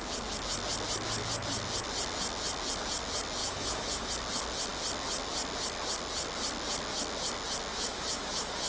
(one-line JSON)
{"title": "新福里, Guanshan Township - Cicadas and streams", "date": "2014-09-07 10:10:00", "description": "Cicadas sound, Traffic Sound, Agricultural irrigation waterway, Lawn mower\nZoom H2n MS+ XY", "latitude": "23.04", "longitude": "121.17", "altitude": "219", "timezone": "Asia/Taipei"}